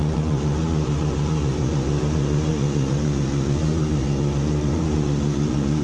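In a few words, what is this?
airboat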